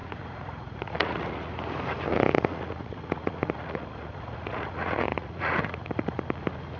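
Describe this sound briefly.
Wind and water on a small action-camera microphone aboard a fishing kayak.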